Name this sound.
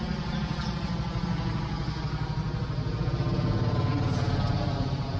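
engine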